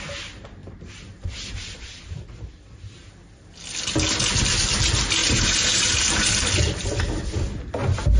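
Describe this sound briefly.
Washing up at a stainless steel kitchen sink.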